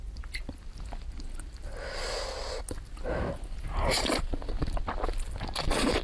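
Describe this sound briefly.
Close-miked eating of thick saucy noodles.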